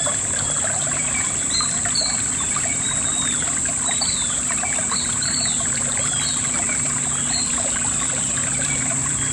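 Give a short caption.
Shallow river water trickling over stones, under a steady high-pitched insect drone.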